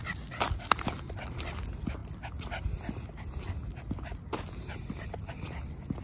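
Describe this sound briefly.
Small dog's sounds among irregular crunching steps on snow and a paved path, over a steady low rumble.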